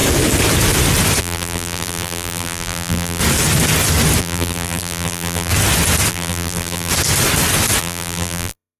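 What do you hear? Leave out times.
Steady heavy rain with rolling thunder.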